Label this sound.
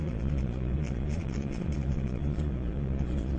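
pen on paper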